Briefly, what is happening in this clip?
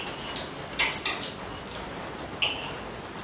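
Cutlery clinking and scraping against plates as two people eat, a dozen or more short, irregular clinks.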